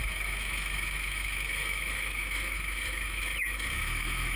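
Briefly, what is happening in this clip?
Pedestrian crossing signal chirping.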